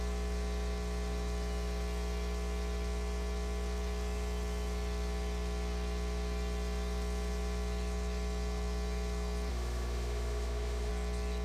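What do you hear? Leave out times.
Steady electrical mains hum and buzz with a layer of hiss: a strong low drone with many steady tones stacked above it.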